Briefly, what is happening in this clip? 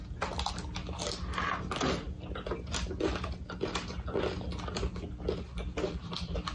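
Crunching and chewing of crisp hard-shell corn tacos.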